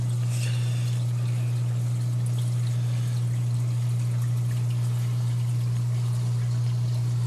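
Reef aquarium running: water trickling and pouring over a steady low hum from its pumps, with one brief click near the start.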